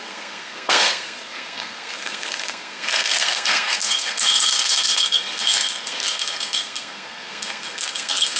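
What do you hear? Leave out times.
Espresso tools being handled at the counter.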